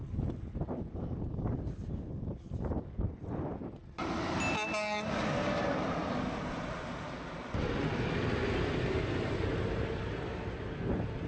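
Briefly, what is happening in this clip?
Wind and road noise while riding along a highway shoulder.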